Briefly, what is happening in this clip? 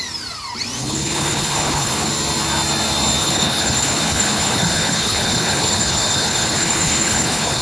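Pressure washer running with a steady motor whine and the hiss of its spray.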